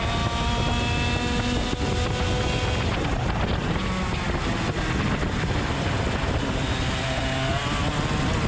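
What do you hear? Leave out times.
IAME X30 125cc single-cylinder two-stroke kart engine at racing speed. Its pitch climbs steadily along the straights and falls back when the throttle shuts for the corners, several times over.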